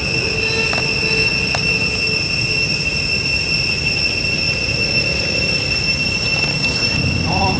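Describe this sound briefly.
A continuous insect drone: several steady high-pitched tones holding unchanged, over a low rumble.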